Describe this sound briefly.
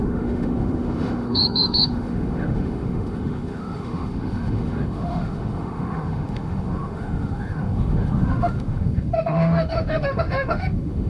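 Canada goose honking and clucking, many overlapping calls.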